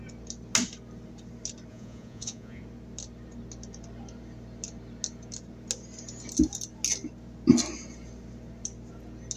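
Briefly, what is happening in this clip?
Needle-nose pliers clicking and ticking against a bare copper ground wire and the switch's metal yoke, in faint irregular clicks, as the wire is bent into a loop around the switch's green ground screw.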